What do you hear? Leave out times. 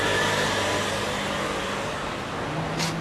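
Motor vehicle engine running steadily.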